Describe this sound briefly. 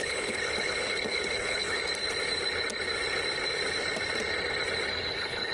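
A 1/14-scale radio-controlled construction model running, giving a steady high-pitched whine with a few faint clicks.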